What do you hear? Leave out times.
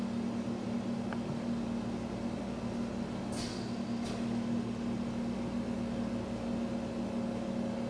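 Cooling fan of an old Dell Inspiron laptop running during power-on at the BIOS splash screen, a steady hum.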